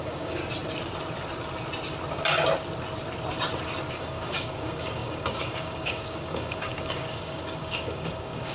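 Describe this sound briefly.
Chicken adobo simmering in a nonstick wok, the sauce bubbling with scattered small pops.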